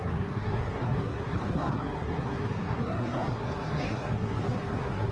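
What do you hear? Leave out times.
Steady low background rumble of a busy public place, with indistinct voices of people nearby.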